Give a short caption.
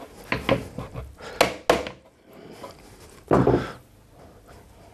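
Wooden box-jointed pieces tapped with a mallet to seat the joints fully: about six sharp wooden knocks spread irregularly.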